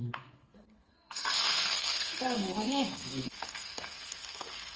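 Chopped shallots sizzling in hot oil in a non-stick pan while a wooden spatula stirs them. The sizzle starts suddenly about a second in and then holds steady, with a few light taps from the spatula.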